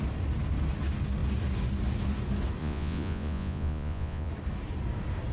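Freight train boxcars rolling past close by: a steady heavy rumble of wheels on rail, with a brief high squeak near the end.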